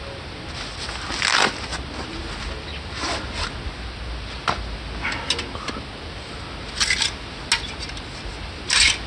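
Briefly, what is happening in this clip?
Light clicks, taps and scraping from handling a Coleman hot sandwich maker.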